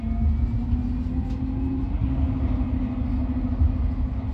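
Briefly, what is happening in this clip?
Siemens-Düwag NGT6DD low-floor tram under way, heard from on board: a steady electric drive whine that rises slightly in pitch, over the rumble of wheels on rail.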